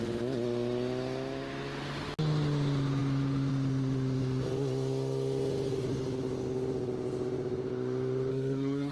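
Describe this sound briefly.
Motorcycle engines heard one pass after another as the bikes ride through bends, each engine note rising and falling with throttle and gear changes. The sound changes abruptly from one bike to the next several times.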